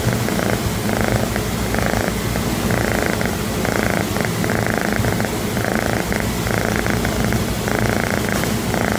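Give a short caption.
Kitten purring, faint and steady.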